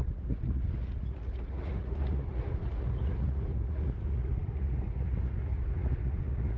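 Wind buffeting a microphone on a moving bicycle: a loud, steady low rumble.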